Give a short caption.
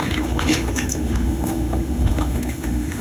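A small dog eating soft ground food from a plate: faint, scattered chewing and smacking mouth clicks.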